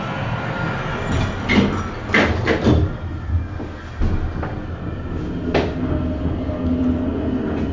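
Passenger elevator doors sliding shut with several clunks and knocks about two seconds in, a single knock near six seconds, then a low steady hum as the car runs.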